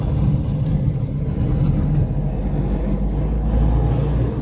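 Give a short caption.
Steady engine and road rumble heard from inside the cabin of a Hyundai car on the move.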